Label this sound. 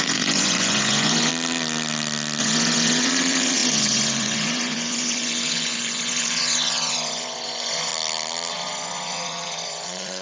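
model airplane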